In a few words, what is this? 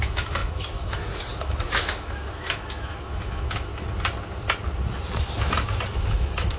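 balance bike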